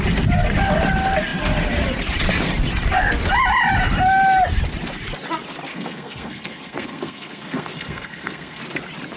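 A rooster crowing, a drawn-out call in two phrases from about a half to four and a half seconds in, ending on a held note. A low rumble runs under it and stops about five and a half seconds in.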